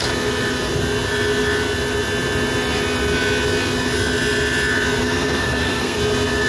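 CNC plasma cutter: a brief burst of hiss right at the start as the torch fires, then a steady hum with faint whines that shift in pitch as the stepper motors move the gantry and the torch-height lead screw.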